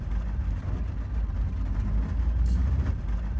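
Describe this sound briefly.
Heavy rain heard from inside a car cabin: a steady low rumble with the hiss of rain beating on the roof and windows.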